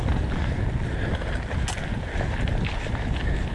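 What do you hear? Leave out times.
Wind buffeting the microphone and the rumble of mountain-bike tyres on a rough dirt trail at speed, with scattered sharp clicks and knocks from the bike.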